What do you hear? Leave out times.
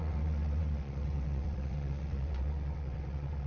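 Scania OmniLink I city bus's engine and drivetrain running as the bus drives along, heard from inside the passenger cabin.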